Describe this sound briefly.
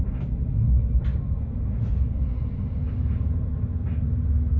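Stadler GTW train running along the tracks: a steady low rumble with frequent short clicks and knocks as the wheels pass over rail joints and points.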